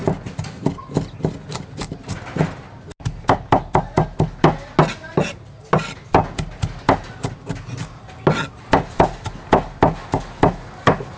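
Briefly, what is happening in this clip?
Cleaver chopping shallots on a wooden chopping board.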